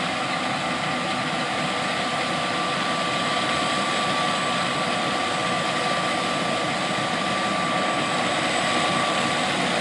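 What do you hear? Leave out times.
John Deere S780 combine harvesting wheat with an HD40R draper header: engine and threshing machinery running steadily, with a steady high whine over the rumble. It grows a little louder as the combine comes closer.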